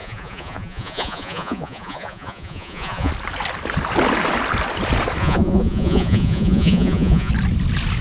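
A hooked brown trout splashing at the surface of shallow stream water, in scattered short splashes. From about five and a half seconds in, a heavy low rumble of wind on the microphone takes over.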